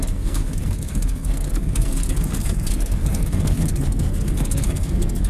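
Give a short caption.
Steady low rumble of a car's engine and tyres on a dirt road, heard from inside the cabin.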